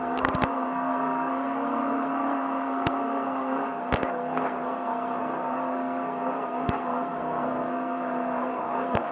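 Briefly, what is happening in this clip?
Trophy Truck engine running at steady part-throttle cruising revs, its note lifting slightly mid-way and easing off, with a steady whine underneath. Sharp knocks come at irregular moments as the truck crosses rough desert ground.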